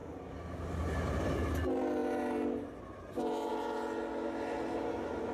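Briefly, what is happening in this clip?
Freight locomotive's air horn sounding a chord of several notes in repeated blasts.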